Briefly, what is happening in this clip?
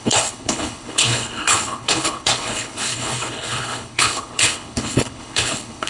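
Hands slapping and patting bare skin of the face and neck, a dozen or so sharp irregular smacks: aftershave being applied after a shave.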